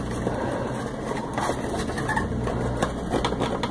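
Scattered light clicks and rustling as items are handled in an opened cardboard subscription box, over a faint low hum.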